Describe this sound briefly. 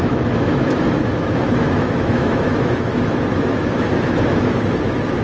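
Rimac Nevera R's electric motors under full-throttle acceleration, heard from inside the cabin.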